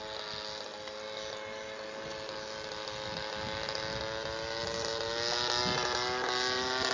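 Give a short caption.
Single-cylinder two-stroke 20cc DLE petrol engine of a radio-controlled Cessna L-19 Bird Dog model plane droning steadily in flight, growing steadily louder.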